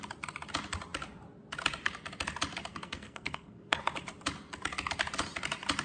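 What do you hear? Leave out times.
Typing on a NuPhy Air75 low-profile mechanical keyboard with PBT keycaps.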